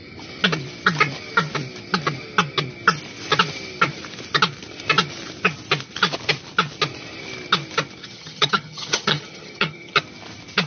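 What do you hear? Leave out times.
Watercock calling.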